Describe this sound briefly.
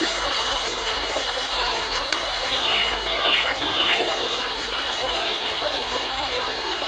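Birds calling in short runs of quick, high chirps, several times, over a steady rushing noise.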